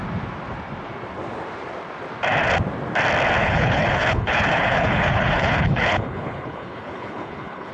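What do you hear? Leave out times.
Low, steady rumble of F/A-18F Super Hornet jet engines at taxi, mixed with wind on the microphone.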